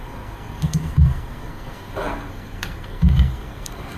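Computer mouse clicks and keyboard key presses: a few short sharp clicks, with a dull thump about a second in and another just past three seconds.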